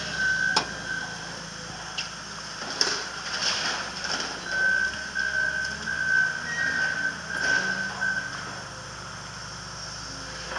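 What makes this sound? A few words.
reversing alarm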